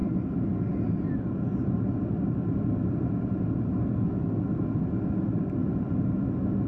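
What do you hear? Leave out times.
Steady cabin noise inside a Boeing 737-400 in flight on its approach: the rush of air along the fuselage with the drone of its CFM56 turbofan engines, a few steady tones running through it.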